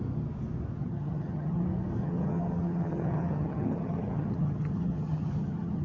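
A motor vehicle engine running, a steady low hum that shifts in pitch and grows a little louder around the middle.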